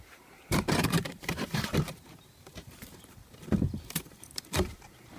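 Handling noise: irregular bursts of rubbing and scraping against the camera, in a cluster about a second in, another around four seconds in, and a last short one near the end.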